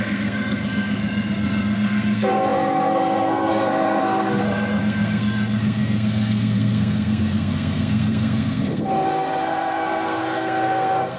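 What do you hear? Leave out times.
Norfolk Southern GE ES44AC diesel locomotive approaching, its V16 GEVO engine running with a steady low drone that grows louder.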